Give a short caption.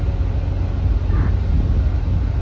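Steady low rumble of large ship machinery.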